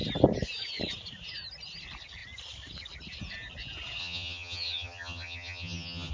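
A flock of birds chattering: many overlapping high calls with short rising and falling notes, over a low rumble that is louder in the first half second.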